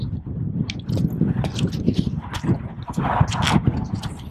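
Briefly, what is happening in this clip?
A person biting into and chewing a crisp apple close to the microphone, with irregular crunches. Wind rumbles on the microphone throughout.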